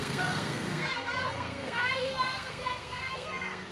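Several children's high voices chattering and calling over one another, with a low hum of passing motorbike traffic underneath.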